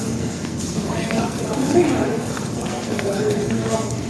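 Indistinct chatter of people talking in a large store, with footsteps on a concrete floor.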